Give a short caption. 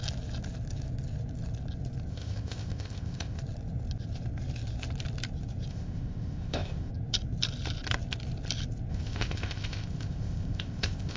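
Bare hands squeezing and crushing wet red gritty dirt and crumbled brick into a sticky paste in a plastic bucket: irregular wet squelches and gritty crackles, with sharp clicks now and then. A steady low hum sits underneath.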